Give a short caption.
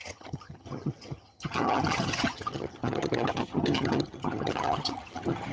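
Water sloshing and splashing in a plastic bucket as peeled cassava roots are scrubbed and turned by hand, with irregular knocks and rubbing.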